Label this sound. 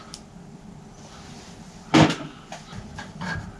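hammer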